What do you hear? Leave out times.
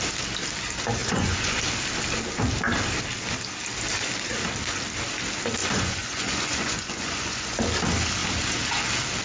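Chopped onions sizzling steadily in hot oil in a non-stick pan as they start frying to light brown. A plastic spoon stirs them, with a few short scrapes and knocks against the pan.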